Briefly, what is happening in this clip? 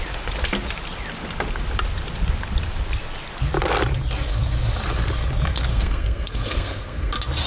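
Shrimp fritters sizzling and crackling in hot oil over a steady low rumble.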